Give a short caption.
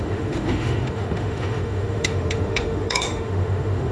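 Steady low mechanical hum, with a few sharp clicks.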